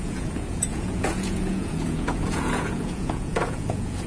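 Hand tools and metal engine parts clinking and tapping during disassembly of a two-stroke auto rickshaw engine: a sharp clink about a second in, then scattered lighter taps and a brief scrape.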